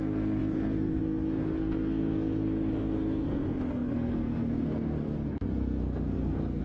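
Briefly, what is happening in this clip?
ATV engine running under way from the rider's seat, its pitch rising and falling with the throttle several times.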